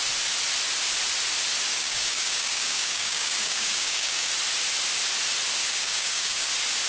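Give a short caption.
Steady white-noise hiss, even and unbroken and strongest in the high range.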